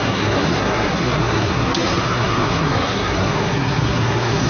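A metal spoon clinks once against a plate about two seconds in, over a steady low background hum.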